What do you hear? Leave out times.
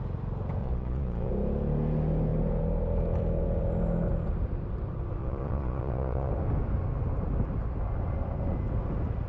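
Yamaha XMAX scooter's single-cylinder engine running under way, with steady road and wind noise.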